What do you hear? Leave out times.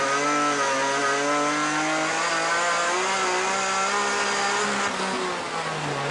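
BMW E46 M3 race car's straight-six engine heard from inside the cockpit at racing speed.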